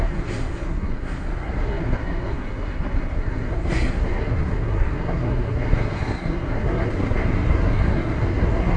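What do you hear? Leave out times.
Double-stack intermodal well cars rolling past on steel rail: a steady rumble of wheels and car bodies, with short high squeals from the running gear a few times.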